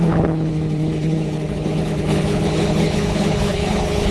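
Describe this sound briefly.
Multirotor drone's electric motors and propellers humming.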